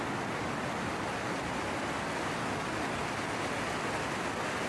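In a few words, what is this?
flowing water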